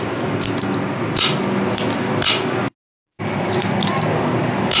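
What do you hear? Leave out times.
Retractable pen's push button clicked over and over.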